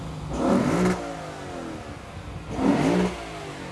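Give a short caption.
2015 Lexus RC F's naturally aspirated 5.0-litre V8 idling.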